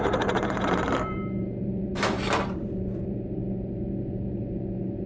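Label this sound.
cookware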